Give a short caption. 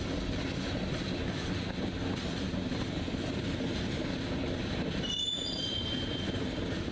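Freight cars rolling past on steel wheels.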